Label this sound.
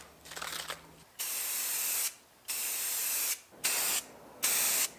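spray paint can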